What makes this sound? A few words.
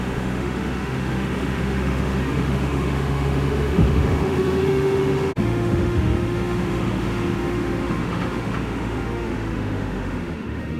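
skid steer engine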